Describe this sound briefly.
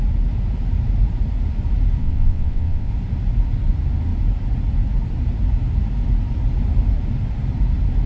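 Steady low rumble of road, tyre and engine noise inside a 2019 Ford Ranger pickup's cab while it is driven at about 60 km/h.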